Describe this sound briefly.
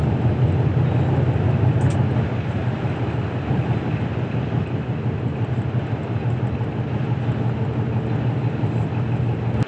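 Steady low drone of a moving bus heard from inside the cabin: engine and road noise.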